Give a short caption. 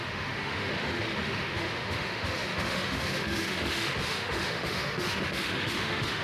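Freight train cars rolling past close by, their wheels clicking over the rail joints.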